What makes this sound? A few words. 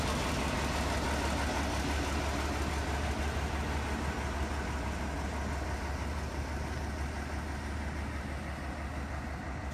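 truck engine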